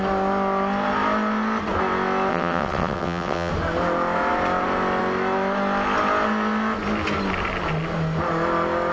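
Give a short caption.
BMW M3 E30 Group A rally car's S14 four-cylinder engine, heard from inside the cabin, revving hard. Its pitch climbs and drops again and again as the car shifts up and down through the gears.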